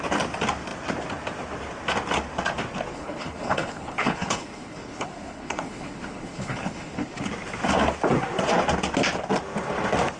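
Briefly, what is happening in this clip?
Kittens' claws scraping and ticking on a scratching post as they climb it, in scattered short bursts.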